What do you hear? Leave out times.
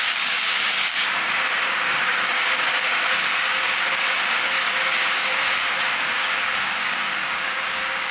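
Raw ground beef pressed onto a flour tortilla sizzling beef-side down in a hot frying pan.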